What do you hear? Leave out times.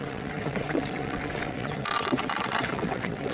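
Steady low rumble of a small boat on the river, with water moving against the hull.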